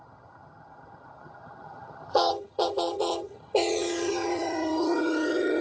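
Nathan Airchime K3LA three-chime train horn on a passing pickup truck sounding a loud chord: one short blast, three quick toots, then a long blast held to the end, its pitch sagging slightly as the truck goes by. Engine and tyre noise of the approaching truck rise before the horn.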